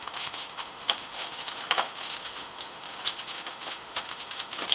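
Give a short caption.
Aluminium foil crinkling as it is rolled up by hand: an irregular run of sharp crackles.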